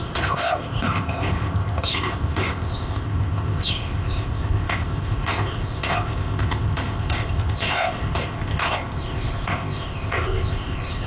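A spatula stirring chicken pieces in a metal pan, making irregular scrapes and clinks against the pan's sides and bottom, over a steady low rumble.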